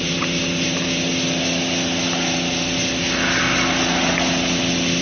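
A steady mechanical hum made of several constant pitched tones, over an even background hiss, with a few faint clicks.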